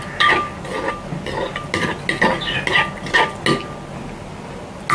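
A metal spoon stirring slime in a glass bowl, clinking against the glass in irregular taps, a few of them ringing briefly.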